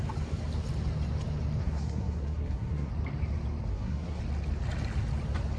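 Small waves lapping against shoreline rocks over a steady low rumble.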